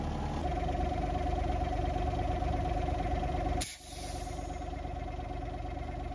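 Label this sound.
diesel locomotive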